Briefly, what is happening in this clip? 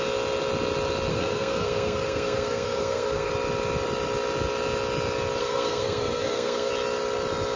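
Electric tattoo machine running with a steady, even hum.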